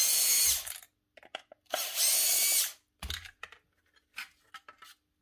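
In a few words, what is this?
cordless drill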